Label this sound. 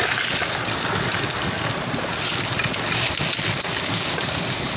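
handling noise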